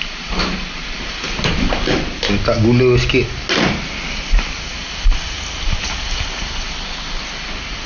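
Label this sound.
frying pan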